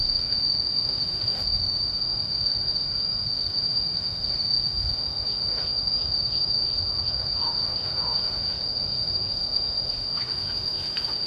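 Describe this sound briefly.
Insects droning outdoors as one steady, loud, high-pitched note, with scattered faint clicks and knocks.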